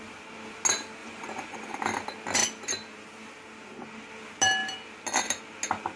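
Glass bowls clinking against each other and the table as they are handled and set down: several sharp clinks. The loudest comes about four and a half seconds in and rings briefly. A steady low hum runs underneath.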